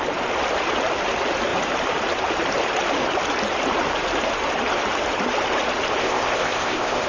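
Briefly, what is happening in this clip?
Shallow river flowing over stones in a riffle, a steady rush of running water.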